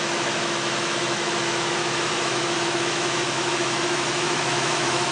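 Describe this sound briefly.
Norfolk Southern diesel-electric locomotives working hard as they haul an empty coal train up a grade.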